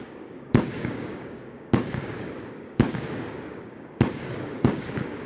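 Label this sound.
firework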